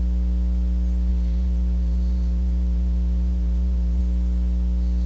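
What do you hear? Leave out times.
Steady electrical mains hum picked up by the recording setup, a low, unchanging hum with a stack of fainter higher tones above it.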